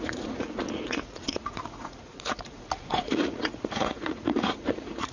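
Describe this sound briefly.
Close-miked bites and chewing of Christmas sweets: a string of sharp crunches from biting through crisp candy coating and cookie, with softer chewing between them.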